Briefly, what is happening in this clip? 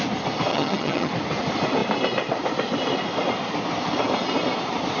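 A freight train of mostly empty Koki 104 container flatcars passing close by, its wheels clattering over the rail joints.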